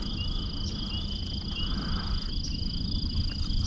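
Evening chorus of calling insects and frogs: a steady high trill with a rapid, lower pulsing chirp just beneath it, over a low rumble.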